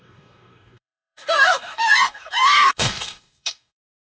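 Outro sound clip: three high, wavering, voice-like cries in quick succession, then a single loud crash like something smashing, and a short blip after it.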